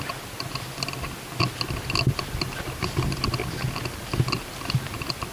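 Footsteps crunching and brushing through dry fallen leaves and undergrowth, with irregular small clicks and twig cracks, a few sharper ones about one and a half seconds in and again near the end.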